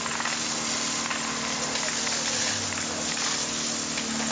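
Steady engine hum with a constant hiss, as of a fire engine's pump running while hose jets spray water onto a building.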